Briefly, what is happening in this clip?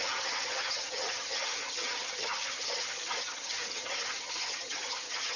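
Kitchen faucet running steadily into a stainless steel bowl of ice water and just-poached shrimp in the sink, chilling them.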